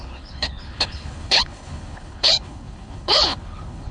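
Sweep's squeaky puppet voice: a run of five short, high squeaks about a second apart, each gliding sharply down in pitch, the last one dipping and rising again.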